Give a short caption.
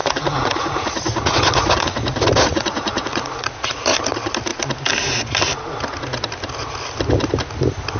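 Handling noise from a handheld camera being panned.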